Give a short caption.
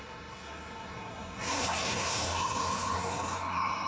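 Heavy truck on a steep climb, with a low rumble in the background.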